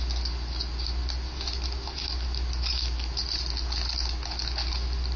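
Stack of 2007 Upper Deck NFL Artifacts football trading cards being flipped through by hand: many light, quick ticks and flicks of card stock over a steady low electrical hum.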